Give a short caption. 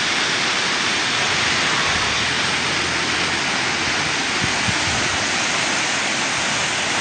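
Muddy, swollen river rushing through rocky rapids: a steady, unbroken rush of white water.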